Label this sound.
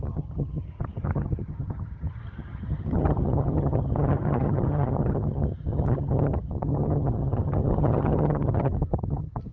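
wind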